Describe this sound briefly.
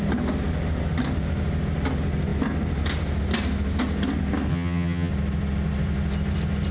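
Steady low machine hum throughout.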